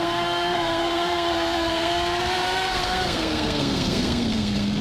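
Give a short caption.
Dwarf race car's motorcycle engine heard from onboard, revving up on the straights and dropping off into the turns over and over as it laps a dirt oval.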